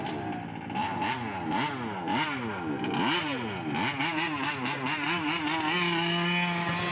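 Small 20 cc two-stroke petrol engine of an RC Baja buggy revved in quick blips, its pitch rising and falling about twice a second, then held at a steady high pitch near the end.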